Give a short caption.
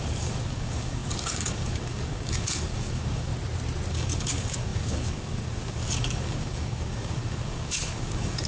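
Thin zinc casing of a carbon-zinc battery cell being torn and peeled off with a plier-like hand tool: irregular sharp crinkles and metal snips.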